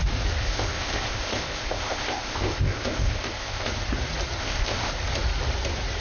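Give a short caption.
Steady rain, with many separate drops ticking on a nearby surface, over a low steady rumble.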